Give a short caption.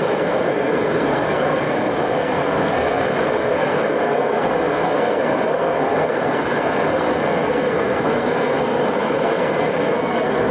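A train running past on the rails, a steady unbroken rumble of wheels and wagons with no let-up.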